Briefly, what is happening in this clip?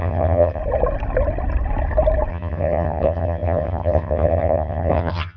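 Water rushing over a camera held underwater from a moving dinghy, with the dinghy's outboard motor droning through the water.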